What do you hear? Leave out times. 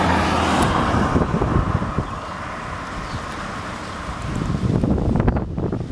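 A road vehicle passing by.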